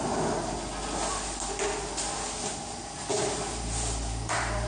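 Rustling of a disposable protective coverall as it is pulled off the body, with three sharp knocks spread through the middle of the clip. A low steady hum comes in about three and a half seconds in.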